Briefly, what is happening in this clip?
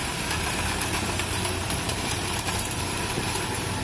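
Diesel engines of construction machinery running steadily.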